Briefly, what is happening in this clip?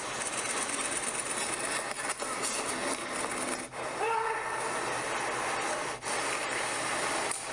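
Steady, dense outdoor street noise with indistinct voices of onlookers mixed in, recorded on a handheld phone, with a few brief drops in level.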